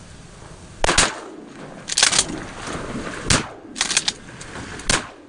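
Volley of shotgun blasts from several hunters firing at passing ducks, about eight shots over five seconds, some landing almost on top of each other.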